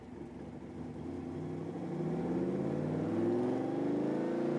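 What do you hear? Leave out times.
Roush 427SR V8 of a Superformance MkIII Cobra replica, heard from the passenger seat of the open car. It pulls up through the gears.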